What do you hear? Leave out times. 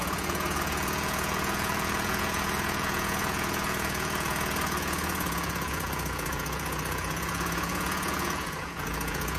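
Lorain cable shovel's engine running, its speed rising and falling slowly again and again as the throttle linkage at the injection pump is worked by hand.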